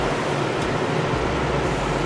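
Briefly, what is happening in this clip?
Steady fan-like whirring air noise with a low, even hum underneath.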